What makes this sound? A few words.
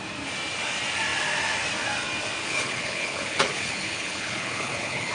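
machine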